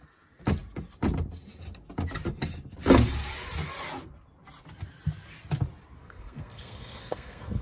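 Knocks and wooden rubbing as a sailboat's wooden companionway hatch is slid open, with a longer sliding scrape about two and a half seconds in, followed by a few more knocks.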